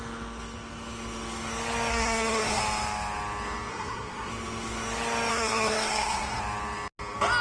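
Engine and propeller drone of a homebuilt single-engine light aircraft flying a low pass, swelling twice and sliding in pitch as it goes by. After a brief cut near the end, onlookers shout and clap.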